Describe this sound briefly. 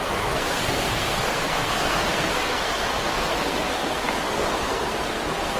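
Ocean surf ambience used as background sound.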